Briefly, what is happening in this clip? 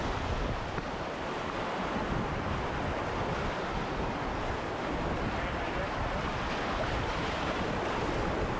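Loud, steady rush of whitewater pouring through a creek rapid.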